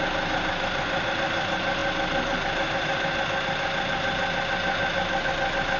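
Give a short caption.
An engine idling steadily with a constant whine over it, holding the same pitch and level throughout.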